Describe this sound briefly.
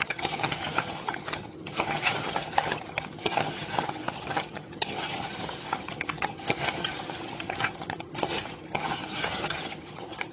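Steel spoon stirring and scraping around a stainless steel pot in irregular strokes, turning fried gavvalu through sticky jaggery syrup to coat them.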